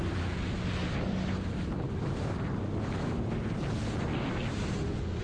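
Jet ski running at speed over choppy sea: a steady engine hum under loud rushing water spray off the hull and wind buffeting the microphone.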